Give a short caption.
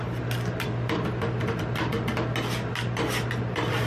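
Two metal spatulas chopping and scraping ice cream mix on a steel cold plate: quick, irregular clicks and taps of the blades striking the metal, with scraping in between, over a steady low hum.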